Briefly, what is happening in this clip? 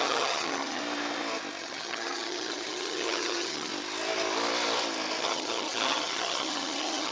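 Dirt bike engine revved up and down over and over while descending.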